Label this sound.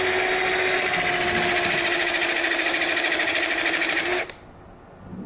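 crimping tool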